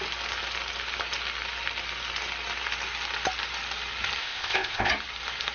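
Chicken pieces sizzling as they fry in a pan while diced tomato, bell pepper and onion are scraped in off a plate with a spatula. There are a few sharp clatters of utensil and plate against the pan about three and a half and four and a half seconds in.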